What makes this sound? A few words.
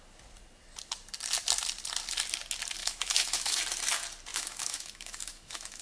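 foil wrapper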